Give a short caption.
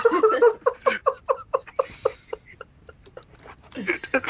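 Laughter: a burst that breaks into a long run of short, evenly spaced 'ha' pulses fading away.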